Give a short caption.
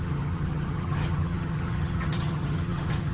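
Steady electric hum of the air pump feeding the hydroponic tank's air stones, with a few light clicks and scrapes as a plastic measuring cup and pitcher are handled.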